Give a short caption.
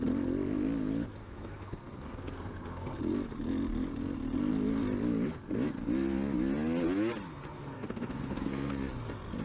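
Dirt bike engine revving up and down over and over as the rider works the throttle along a rocky, rooty trail.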